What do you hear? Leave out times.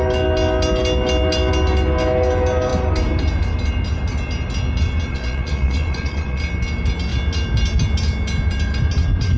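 Diesel locomotive's air horn sounding a steady chord in long blasts as the train approaches.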